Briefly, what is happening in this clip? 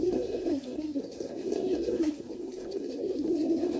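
A loft full of domestic pigeons cooing, many low coos overlapping into a continuous warble.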